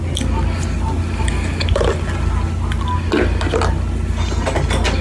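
Soft chewing and mouth sounds with a few small clicks over a steady low hum, the sharpest click about three seconds in.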